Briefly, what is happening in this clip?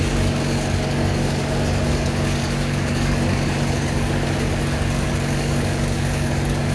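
A car tyre being filled from an air hose, with a steady low machine hum throughout.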